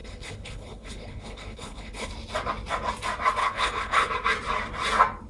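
Serrated knife sawing back and forth through nori-wrapped sushi rolls on a plastic cutting board: a rhythmic rasping of quick strokes. It is faint in the first half, louder from about halfway, and stops near the end after one last short stroke.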